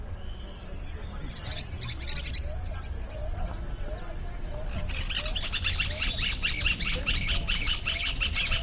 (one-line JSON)
{"title": "Universidade Federal do Recôncavo da Bahia - Avenida Alberto Passos, 294 - Centro, BA, 44380-000 - Quadra da UFRB. Area de Lazer Estudantil", "date": "2014-03-08 10:18:00", "description": "Captação feita com base da disciplina de Som da Docente Marina Mapurunga, professora da Universidade Federal do Recôncavo da Bahia, Campus Centro de Artes Humanidades e Letras. Curso Cinema & Audiovisual. CAPTAÇÃO FOI FEITA COM UM PCM DR 50. QUADRA DA UFRB, AINDA EM CONSTRUÇÃO, TINHA UNS NINJAS TREINANDO LÁ NO MOMENTO, EM CRUZ DAS ALMAS-BAHIA.", "latitude": "-12.66", "longitude": "-39.09", "timezone": "America/Bahia"}